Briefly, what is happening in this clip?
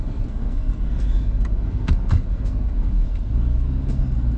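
Lamborghini Urus twin-turbo V8, fitted with an Akrapovič exhaust, running at low revs and heard from inside the cabin as the car creeps into a parking bay. A steady low rumble, with a few light clicks.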